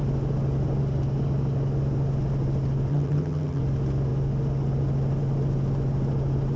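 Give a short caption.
Helicopter engine and rotors running, heard from inside the cabin as a loud, steady drone with a constant low hum.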